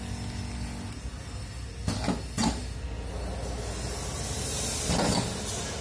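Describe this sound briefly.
Pneumatic spout-pouch filling and sealing machine working.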